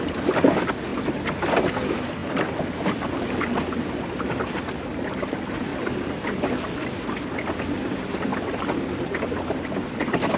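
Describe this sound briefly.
Water lapping and splashing against the hull of a small wooden sailing dinghy under way, with wind buffeting the microphone.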